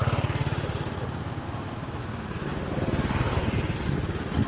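A motor vehicle engine running with a rapid, even pulse, louder at the start and swelling again about three seconds in.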